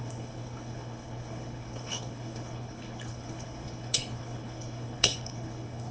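A person chewing lasagna with her mouth closed, with faint wet mouth clicks and two sharper clicks about three and a half and five seconds in, over a steady low hum.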